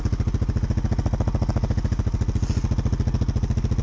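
Four-wheeler (ATV) engine running steadily at low speed, with an even, rapid pulsing exhaust beat.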